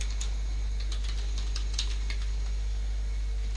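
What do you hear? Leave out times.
Computer keyboard being typed on.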